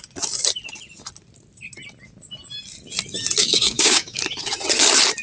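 Packaging being torn open by hand in several short rips: a few near the start, then a louder run with the strongest rip about four seconds in and another about a second later.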